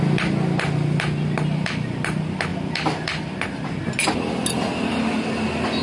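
Blacksmith's hand hammer striking a sickle blade on a small iron anvil, forging it: a dozen sharp metallic clanks at about three blows a second. The hammering stops about three and a half seconds in.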